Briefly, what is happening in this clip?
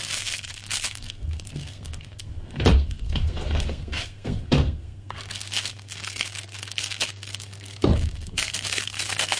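Cellophane wrap crinkling as hands work it and slit it open with a knife, with several dull thumps.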